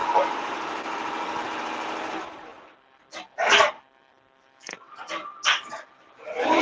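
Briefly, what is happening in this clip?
Tajima multi-needle embroidery machine stitching out a design, running steadily.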